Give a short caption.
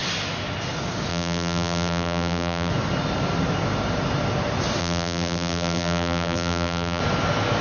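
Steady machinery noise of a powder coating booth and its automatic gun reciprocator, with a thin constant whine.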